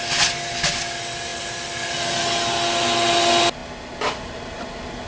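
Vacuum running with a loud suction hiss over a steady motor tone as brass chips are cleared off the mill vise, with a few sharp chip rattles in the first second. It is switched off abruptly about three and a half seconds in, leaving a low steady machine-fan hum and a single click.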